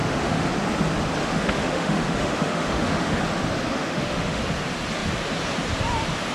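Steady rushing of a rocky forest stream running over small cascades and boulders, an even, unbroken water noise.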